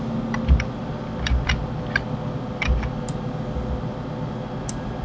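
Scattered, irregular clicks of a computer mouse and keyboard, about eight in all, over a faint steady hum.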